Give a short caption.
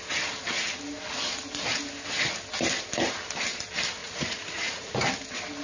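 Flat metal spatula scraping and clinking against a metal pan as dried red chillies, coriander seeds and cumin seeds are stirred and dry-roasted in a little coconut oil.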